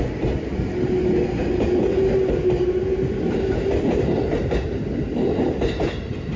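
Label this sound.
train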